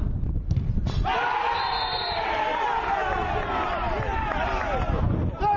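A football is struck with a sharp thud about a second in, followed by several voices of players and spectators shouting and calling over one another for a few seconds.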